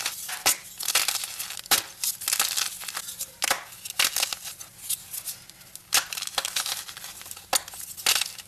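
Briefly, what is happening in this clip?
Blocks of cornstarch-loaded gym chalk crushed and crumbled between bare hands: continual dry, powdery crunching with frequent sharp cracks as chunks break apart.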